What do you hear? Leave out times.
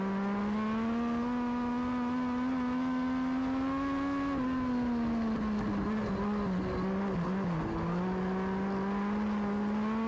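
Legend race car's Yamaha 1250 cc four-cylinder motorcycle engine heard from inside the cockpit under racing load.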